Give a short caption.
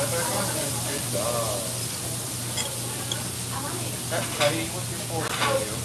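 Diner background: a steady frying hiss from the grill, with dishes and cutlery clinking now and then and a few sharper clinks. Under it run a low steady hum and faint distant voices.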